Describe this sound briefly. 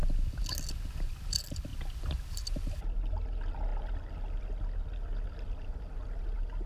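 Muffled underwater water noise with a low rumble, heard through a submerged camera.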